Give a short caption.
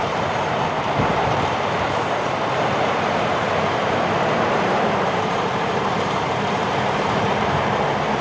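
Diesel-hydraulic locomotives Dv15 and Dv16 running steadily as they move a short passenger train slowly through the rail yard, with a few light clicks over the steady engine noise.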